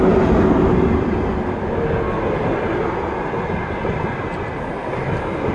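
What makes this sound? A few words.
train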